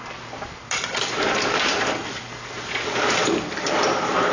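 Dense clattering and knocking of a busy gym floor, starting suddenly about half a second in and continuing as a steady jumble of knocks and clanks.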